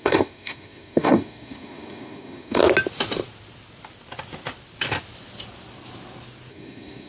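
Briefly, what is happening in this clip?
Hollow plastic surprise eggs and capsules clicking and knocking together as they are handled and snapped open: a few short, sharp plastic clatters.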